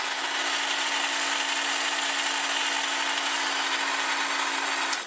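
Sta-Rite one-horsepower pool pump motor running with a loud, steady buzzing sound, which the owner attributes to bad bearings. It shuts off near the end.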